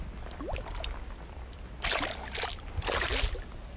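Shallow lake water splashing in two short bursts, about one and a half and two and a half seconds in, as a small caught fish is let go by hand at the water's edge.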